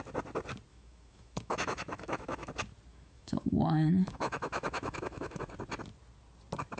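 A coin scraping the scratch-off coating from a paper lottery ticket, in quick rapid strokes. The scraping comes in several bursts with short pauses between them.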